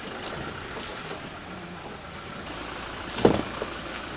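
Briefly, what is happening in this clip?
A car driving along a narrow off-road dirt track: steady low engine and road rumble.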